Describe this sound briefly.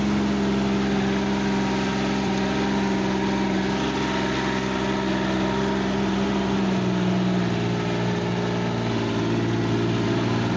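Side-by-side utility vehicle (UTV) engine running steadily while it drives across a muddy field, its engine note shifting slightly a couple of times as speed changes.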